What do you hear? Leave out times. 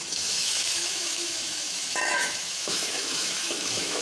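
Chopped tomatoes and green chillies frying in hot oil in an aluminium kadai.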